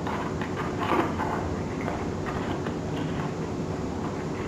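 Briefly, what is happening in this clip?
Folded paper modules rustling and crinkling as hands press and fit them together, with a few short crackles.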